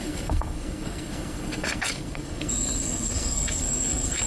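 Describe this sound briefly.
Forest ambience: birds giving short rising chirps, with sharp clicks as bamboo strips are cut with a knife and handled.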